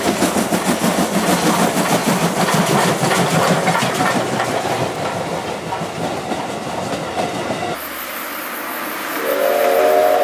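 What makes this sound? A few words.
steam locomotive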